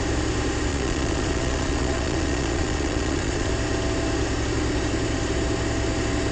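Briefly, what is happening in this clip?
Engine of a heavy logging machine idling steadily: an even hum with a thin steady whine above it, unchanging throughout.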